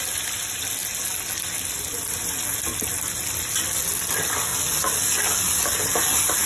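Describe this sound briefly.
Wet onion, garlic, tomato and ginger paste sizzling in hot oil with fried potato cubes in a metal kadhai, a steady hiss loudest as the paste goes in and easing off.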